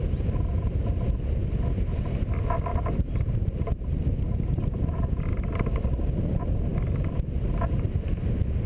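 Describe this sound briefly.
Wind rushing over the camera microphone on a hang glider in flight: a loud, steady low rumble of airflow.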